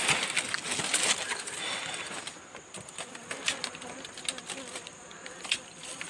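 Buzzing of a cluster of dwarf honeybees (little bees) on an exposed comb, with hand rustling in dry grass. A few sharp clicks cut through, the two loudest about three and a half and five and a half seconds in.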